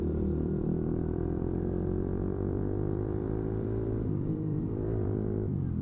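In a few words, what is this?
motorcycle exhaust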